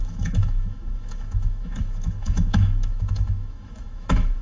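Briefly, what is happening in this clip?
Typing on a computer keyboard: irregular key clicks.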